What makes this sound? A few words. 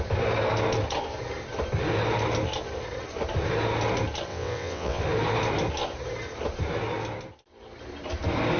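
metal shaper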